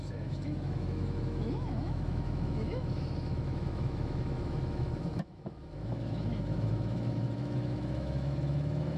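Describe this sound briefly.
Campervan engine and road noise heard from inside the cab while driving: a steady drone.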